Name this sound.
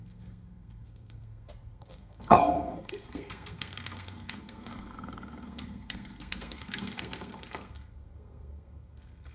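dog feeder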